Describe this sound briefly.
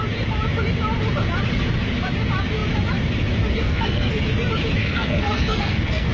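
A coach's engine running steadily under way, heard from inside the cab as a loud, even drone with a constant low hum, with voices talking in the background.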